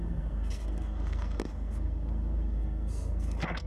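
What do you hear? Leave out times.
Camera being handled and repositioned inside a car's cabin: rustling.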